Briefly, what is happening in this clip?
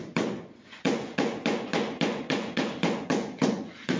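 Rubber mallet tapping a large porcelain floor tile to bed it level into the sand-and-cement mortar.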